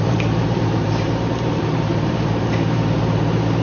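A steady low mechanical hum with a few faint, light clicks.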